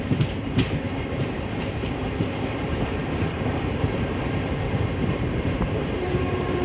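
Indian passenger train running, heard from aboard the coach: a steady rumble of wheels on rail with a few sharp clacks over the rail joints. A faint steady whine comes in near the end.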